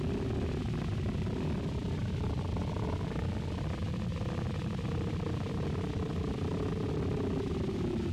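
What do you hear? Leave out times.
Gorenoise: a wall of harsh, heavily distorted noise with a dense low rumble and a slowly wavering hum above it.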